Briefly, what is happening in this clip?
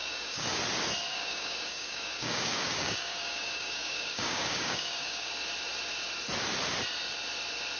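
DeWalt FlexVolt cordless 12-inch sliding miter saw running at full speed with a steady whine, its carbide-tipped wood-cutting blade cutting a titanium rod.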